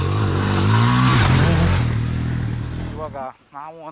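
Motorcycle accelerating past close by on a dirt track. The engine pitch rises and the noise is loudest a little over a second in, then fades and cuts off near the end, where voices take over.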